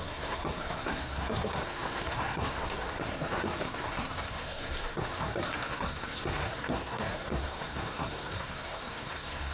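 Pot of sliced peppers, onion and carrot in vinegar and water at a rolling boil, a steady bubbling hiss with many small pops throughout, as a wooden spoon stirs through the vegetables.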